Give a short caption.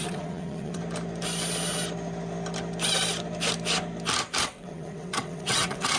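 Milwaukee M18 cordless impact driving fasteners on an ATV's battery tray and body panel.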